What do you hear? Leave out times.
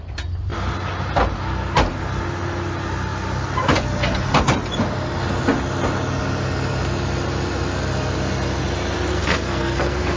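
Vehicle engine running steadily, with sharp metal clanks and knocks now and then.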